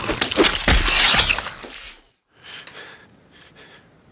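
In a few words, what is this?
impacts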